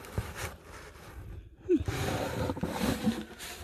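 Objects being handled and shifted while rummaging through stored household items: scattered light knocks, scrapes and rustling, irregular and without any steady source.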